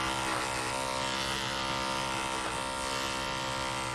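Electric hair clipper running against hair with a steady buzzing hum, its pitch sagging briefly a few times.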